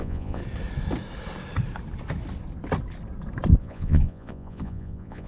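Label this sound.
outboard engine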